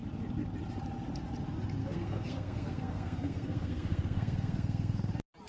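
A steady low motor rumble, louder for the last couple of seconds, that cuts off suddenly near the end, with faint voices in the background.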